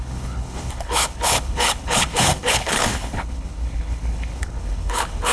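Rubbing, rasping strokes from a silicone turbo intake hose being worked onto its fittings and clamped: a run of short strokes at about four a second from about a second in, and a few more near the end.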